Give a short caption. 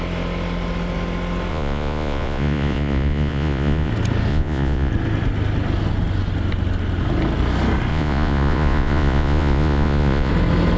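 Honda PCX125 scooter's single-cylinder engine running while riding, with wind and road noise on the handlebar-mounted microphone.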